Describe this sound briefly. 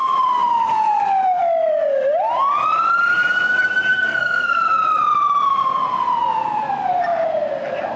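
Fire engine leaving on a call.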